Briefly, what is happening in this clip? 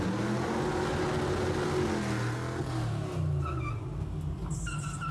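Small-block Chevy V8 of a square-body Chevy C10 drift truck revving up and down over and over while drifting, with tyres screeching and skidding.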